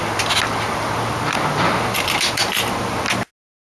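Several sharp mechanical clicks and taps over a steady low hum, a cluster of them about two seconds in; the sound then cuts off abruptly.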